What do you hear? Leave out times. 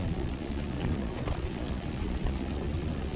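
Steady rain falling in the woods: a constant hiss with scattered sharp ticks of individual drops striking nearby.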